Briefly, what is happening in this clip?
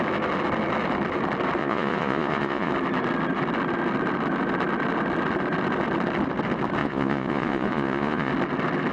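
Motorcycle engine running steadily as it rides along, its pitch shifting a little.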